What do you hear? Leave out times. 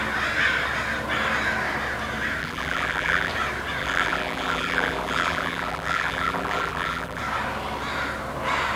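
A chorus of crows cawing and great blue herons calling from the colony, raised in alarm by a bald eagle at a heron nest.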